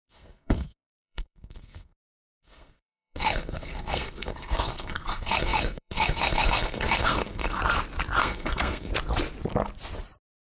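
A few scattered clicks, then two long stretches of dense crunching and crackling, split by a short break about five and a half seconds in.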